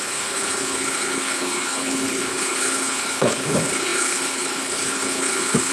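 A steady hum with a high whine from an unseen machine, with a sudden sharp click about halfway through followed by a brief throaty sound, and a smaller click near the end.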